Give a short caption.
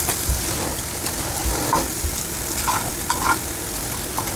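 Metal kitchen tongs clicking and tapping against a ceramic plate as slices of fried halloumi are laid on a salad, about half a dozen short clicks, some with a brief ring, over a steady hiss.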